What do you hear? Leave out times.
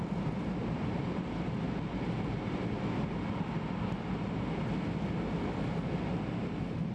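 Inside a 500 Series Shinkansen car while the train runs, a steady low rumble that holds even throughout.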